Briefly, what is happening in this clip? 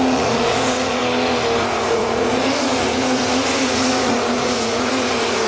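Turbocharged diesel engine of a Pro Stock pulling tractor running hard at high revs under full load.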